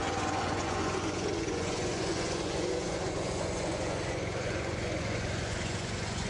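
Small engine driving a sugarcane juice press, running steadily.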